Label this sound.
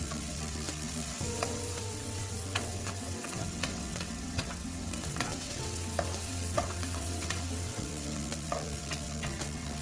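frying food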